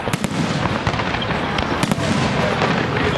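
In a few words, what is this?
fireworks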